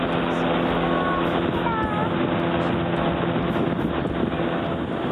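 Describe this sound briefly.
Outboard motor of a wooden river longboat running steadily at speed, with water rushing past the hull.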